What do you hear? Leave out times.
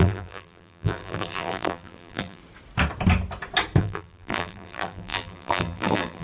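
Handling noises: a string of knocks, clicks and thumps from objects being moved and set down.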